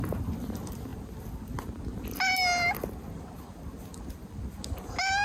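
Brown tabby cat meowing: two meows about three seconds apart, each about half a second long, the second rising slightly in pitch. The end of a third meow falls at the very start.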